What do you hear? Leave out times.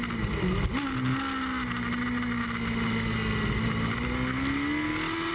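Honda CBR1000RR superbike's inline-four engine, heard from an onboard camera at racing speed. The revs climb and fall repeatedly through acceleration, braking and gear changes.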